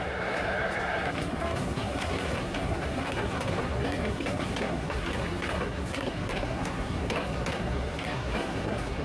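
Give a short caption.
Freight train cars rolling past.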